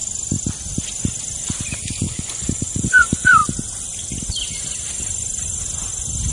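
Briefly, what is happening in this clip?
Footsteps and rustling in grass, with a steady high drone underneath and two pairs of short high chirps.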